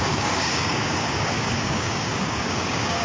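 Sea surf washing in and breaking over shoreline rocks: a steady rushing of waves.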